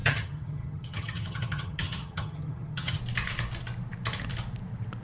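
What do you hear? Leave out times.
Typing on a computer keyboard: irregular runs of keystrokes with brief pauses, over a steady low hum.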